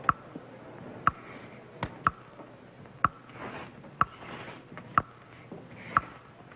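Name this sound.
clock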